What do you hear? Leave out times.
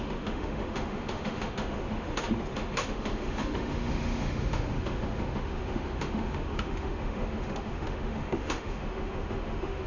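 Steady mechanical running noise with a constant hum, broken by scattered sharp clicks and knocks.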